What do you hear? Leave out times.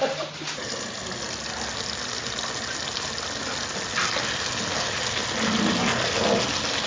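A pot of brinjal curry simmering on the stove, a steady hiss.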